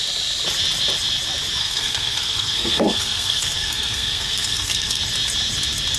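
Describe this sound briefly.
Steady high-pitched insect chorus.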